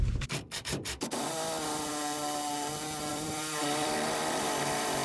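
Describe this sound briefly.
Reciprocating saw (Sawzall) cutting through a seized steel bolt holding a truck's stock bump stop to the frame.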